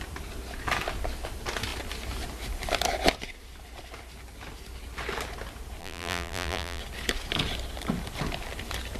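Brown paper mailer envelope crinkling and rustling as hands open it and rummage inside, in short irregular crackles.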